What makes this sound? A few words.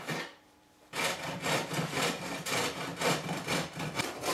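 saw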